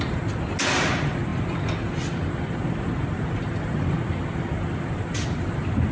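Aluminum beach cart frame knocking once as it is moved on the table, a single sharp clank about a second in. After it only a low steady room hum, with a couple of light taps.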